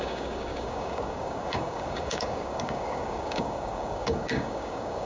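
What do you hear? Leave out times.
Two pairs of short, sharp mechanical clicks from a Brocock Compatto air rifle being handled in a wooden hide, over a steady quiet background hiss.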